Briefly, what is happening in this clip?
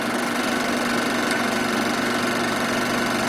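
Movie projector running steadily: an even mechanical whirr and hum from its motor and film mechanism that does not change.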